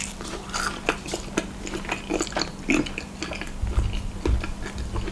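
Close-miked mouth sounds of someone biting and chewing a mouthful of sausage: soft, irregular wet clicks and smacks. About three and a half seconds in, a low rumble joins the chewing.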